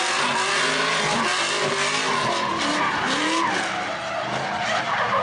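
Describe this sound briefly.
Drift car sliding through a run: the engine revs rise and fall with the throttle over a continuous screech of spinning, smoking rear tires.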